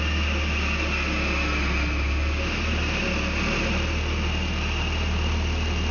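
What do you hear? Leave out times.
A 2007 Audi S3's turbocharged four-cylinder engine, breathing through a Milltek aftermarket exhaust, running on a chassis dynamometer during a power run.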